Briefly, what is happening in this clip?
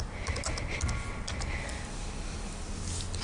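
Scattered keystrokes on a computer keyboard in a small room.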